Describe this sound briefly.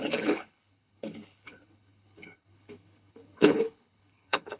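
Steel spoon scraping and clinking against the inside of a metal pressure cooker while stirring fried potato slices, in short scattered strokes.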